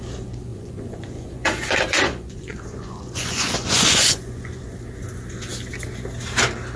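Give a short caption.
Hard plastic clicks and knocks as the exit sign's snap-on front cover is unclipped and pulled off.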